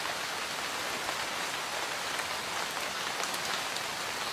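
Steady rain falling on a forest campsite: an even hiss with fine, faint drop ticks.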